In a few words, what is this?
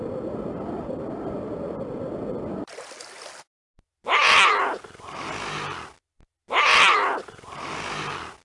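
jaguar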